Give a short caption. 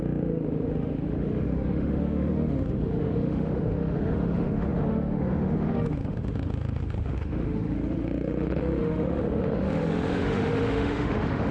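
Suzuki DR-Z400S single-cylinder four-stroke engine running through an MRD Z-Pro exhaust with its "quiet" baffle fitted, ridden on the road. The engine note rises and drops several times as it accelerates and changes gear.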